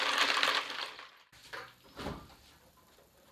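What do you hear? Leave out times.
Kitchen faucet running into a plastic bowl of ice and salt.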